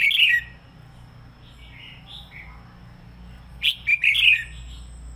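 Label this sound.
bulbul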